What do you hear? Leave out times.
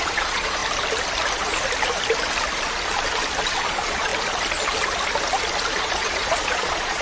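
Fast-flowing river rushing through a narrow rocky channel: a steady, even rush of whitewater, mostly hiss with little low rumble.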